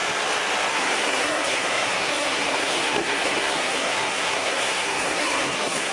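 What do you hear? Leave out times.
Tractor engine running steadily as the tractor pushes snow with a front plough, over a loud, even rushing noise.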